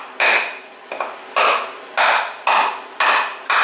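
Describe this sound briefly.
Block of wood striking a steel pinion yoke, tapping the tight-fitting yoke onto the pinion shaft of a GM 8.2-inch 10-bolt rear axle.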